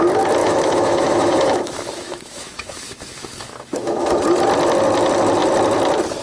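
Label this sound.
sewing machine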